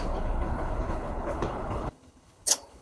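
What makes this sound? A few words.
cooking pot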